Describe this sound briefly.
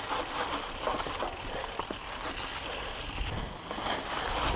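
Mountain bike rolling along a trail deep in dry fallen leaves: a steady rush of tyres through the leaves, with several sharp rattles and knocks from the bike over bumps.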